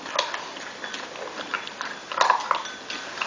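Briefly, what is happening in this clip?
Pit bull puppy eating from a bowl on a tile floor: an irregular run of small clicks and crunches as it chews, with several sharper knocks scattered through.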